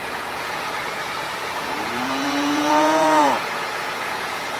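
A cow mooing once: one long call about a second and a half long, rising at the start, held steady, then dropping off, over steady background noise.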